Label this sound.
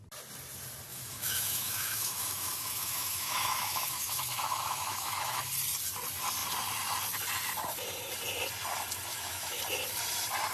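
pressure washer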